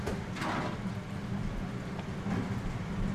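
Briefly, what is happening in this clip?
Busy food-stall kitchen noise: a steady hiss over a low hum. A few short clinks of metal tongs and utensils stand out.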